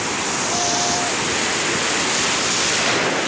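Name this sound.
ocean waves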